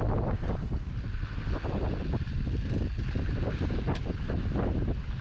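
Wind buffeting the microphone of a camera riding on a mountain bike at speed down a dry dirt trail, with a heavy rumble underneath and frequent short rattles and knocks from the tyres and bike on the rough ground. One sharp click stands out about four seconds in.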